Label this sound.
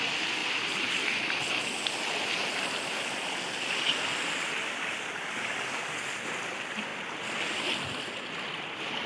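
stream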